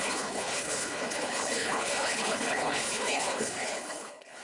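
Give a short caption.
Hall full of audience members talking among themselves at once, a busy hubbub of overlapping conversation.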